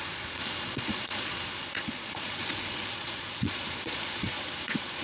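Typing on a computer keyboard: slow, irregular key clicks, roughly three a second, with short pauses between.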